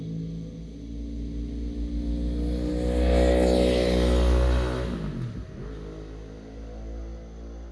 新庄隧道, Shitan Township - motorcycle
Near the tunnel entrance, Next to the road, Holiday early morning, Very heavy locomotives on this highway, Cicadas call, Binaural recordings, Sony PCM D100+ Soundman OKM II
Miaoli County, Taiwan, 24 September 2017